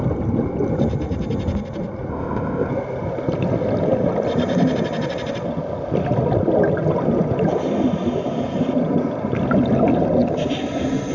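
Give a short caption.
Muffled underwater noise picked up by a camera in a waterproof housing: a steady low rushing of water.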